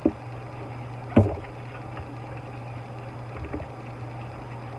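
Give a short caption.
Dishes being washed by hand: a sponge scrubbing a plastic cup, with scattered knocks and clunks of dishes against the sink.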